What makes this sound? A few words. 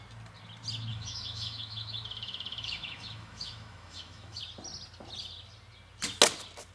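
arrow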